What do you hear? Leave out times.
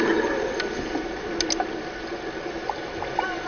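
Muffled underwater sound in a swimming pool, picked up by a submerged camera: faint gurgling with scattered small clicks and a few short chirps.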